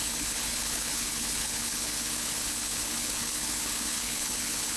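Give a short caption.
Steady hiss with a constant low hum, unchanging throughout: the background noise of a silent film's transfer, with no other sound.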